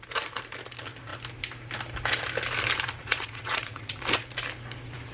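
Clear plastic bag crinkling and crackling as it is handled and wrapped around a loaf of wax, a quick irregular run of crackles that is busiest in the middle.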